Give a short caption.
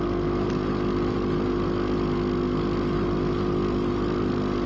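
ATV engines running hard on a dirt climb.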